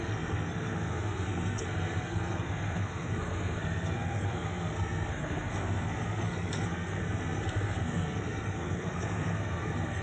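Breaded pork cutlet frying in hot oil, a steady sizzle with scattered small pops, over a steady low hum.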